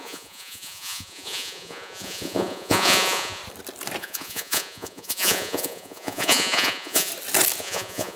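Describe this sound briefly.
Cardboard shipping boxes being torn open and their packing crinkled and pulled apart, in irregular rustling and ripping stretches with scattered knocks as parts are handled.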